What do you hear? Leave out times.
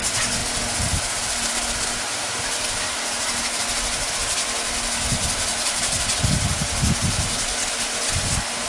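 Hand sanding: a sanding block rubbed back and forth over the plastic horn plate of a helmet, a steady high hiss of rubbing strokes with occasional light knocks from handling the piece.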